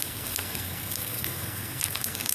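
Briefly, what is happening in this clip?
Chicken grilling on a wire rack over charcoal embers: the coals crackle with many sharp pops, as fat drips onto them.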